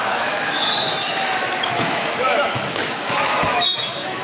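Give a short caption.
Many overlapping voices of players and spectators echoing in a large sports hall.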